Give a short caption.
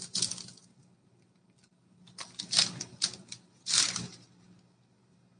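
Paper wrapper of a 1989 Bowman baseball card pack being torn open and crinkled, with cards shuffled in the hands.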